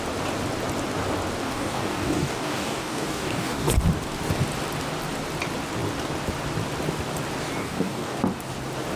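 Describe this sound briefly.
Steady rain falling, heard from inside a wooden goat shed.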